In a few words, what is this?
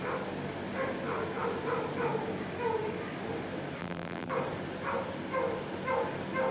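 dog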